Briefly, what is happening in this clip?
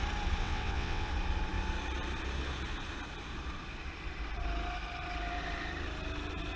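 Rental go-kart's Honda engine heard from on board the kart, its pitch rising and falling again and again as the kart accelerates and eases off through the corners, over a steady low rumble.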